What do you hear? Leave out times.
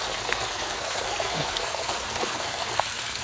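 Water pouring and dripping down through tree roots and splashing into muddy standing water: a steady rush of running, splashing water.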